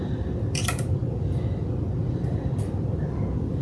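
Short clicks and crackles of a clear plastic orchid pot being handled as a wire stake is worked down into the moss, the sharpest about a second in and a few fainter ones near three seconds, over a steady low hum.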